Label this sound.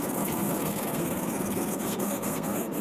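knife sharpening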